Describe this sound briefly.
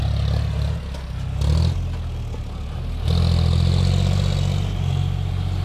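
John Deere tractor's diesel engine working under load, pulling a fully loaded trolley, with a steady low engine note throughout.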